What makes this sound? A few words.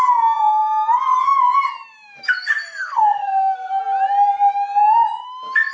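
dog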